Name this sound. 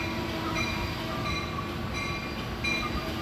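train bell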